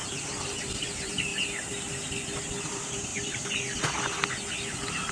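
Birds chirping and insects trilling at dawn, with a faint steady hum underneath and a few faint clicks in the second half.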